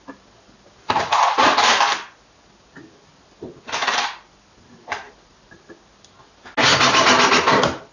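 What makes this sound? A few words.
cordless drill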